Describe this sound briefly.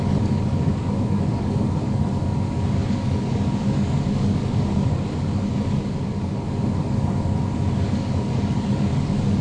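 Combine harvester running steadily while harvesting corn: a constant low machinery drone with a thin steady whine above it.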